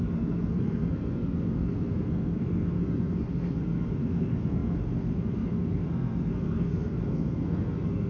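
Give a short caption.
Cabin noise in a Boeing 737-800 seated over the wing on descent to land: a steady low rumble of its CFM56-7B engines and airflow, with a steady hum.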